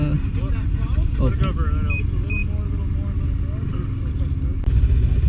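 Snowmobile engines idling with a low, steady rumble. Two short high beeps sound about halfway through.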